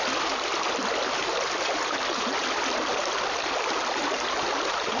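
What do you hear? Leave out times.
Running river water at the bank, a steady rushing noise that swells and eases slightly a few times.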